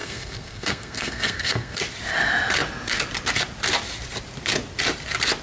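A deck of tarot cards shuffled by hand, the cards flicking and slapping together in an irregular run of sharp clicks, a few a second.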